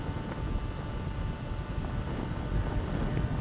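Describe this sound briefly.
Wind rushing and buffeting over the microphone of a radio-controlled foam airplane in flight, with the steady whine of its motor and propeller underneath.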